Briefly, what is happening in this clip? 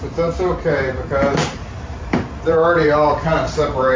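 A man's voice talking while clear plastic storage bins and their lids are handled on a table, with about four sharp plastic clacks.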